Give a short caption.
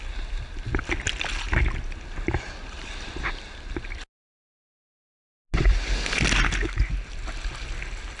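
Rough sea sloshing and foaming around a GoPro held at the water's surface.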